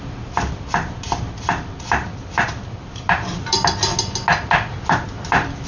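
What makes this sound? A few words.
knife chopping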